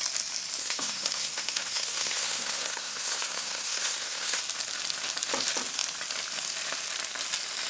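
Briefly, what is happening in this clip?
Squares of hard tofu sizzling and crackling as they pan-fry in a non-stick frying pan, with occasional scrapes and taps of a silicone spatula turning them.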